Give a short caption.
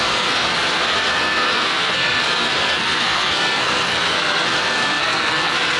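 Model freight train's refrigerator cars rolling past on the layout's track: a steady hissing rush of small metal wheels on rail, with a faint steady high whine running through it.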